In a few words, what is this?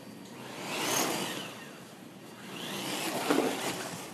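RC truck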